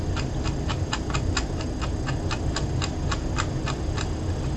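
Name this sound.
screwdriver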